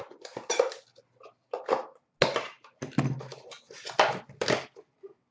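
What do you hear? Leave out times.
Irregular handling noise as a hockey card box is unboxed: cardboard sliding and rustling, with metal card tins knocked and set down on a glass counter in short bursts.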